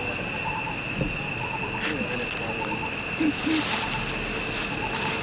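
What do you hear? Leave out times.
Steady drone of insects, two constant high tones over a low outdoor background, with a few soft taps and rustles here and there and faint chirping.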